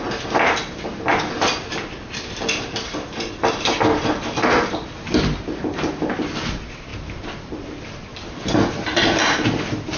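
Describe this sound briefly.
A cloth rubbing wax over a steel Victor double spring leghold trap as it is handled, with the trap's steel jaws, springs and chain clinking now and then in several sharp knocks.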